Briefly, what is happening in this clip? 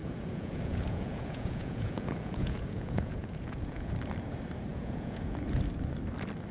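Hurricane wind and wind-driven rain: a loud, steady rush with frequent sharp cracks of gusts buffeting the microphone.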